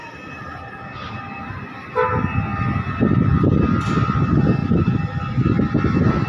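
Mobile crane running under load with a steady whine while it hoists a steel I-beam. The level jumps about two seconds in, and after that uneven low gusts of wind buffet the microphone.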